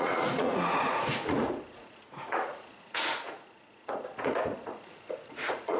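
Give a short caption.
Steel pry bar clinking, knocking and scraping against a hardwood workbench as it is worked into the joint to lever the top off its tenoned base; a string of irregular sharp knocks and clinks. The top is still stuck on its tenons.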